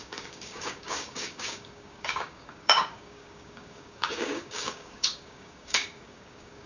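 Hands picking through boiled Dungeness crab shells on a plate: scattered sharp clicks, cracks and rustles with pauses between them, the loudest crack about two and a half seconds in.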